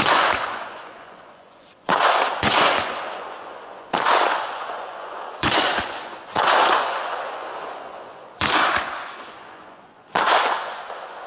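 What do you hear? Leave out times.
Rocket Fireworks' Warhead Launcher, a 12-shot consumer fireworks cake, firing peony shells.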